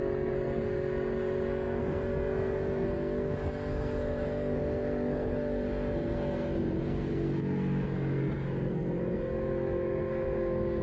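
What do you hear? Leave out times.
Four-cylinder naked sport-bike engine heard onboard, held at high revs for long stretches.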